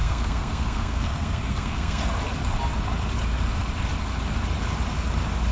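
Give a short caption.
Asian elephants snapping and crunching leafy branches as they feed.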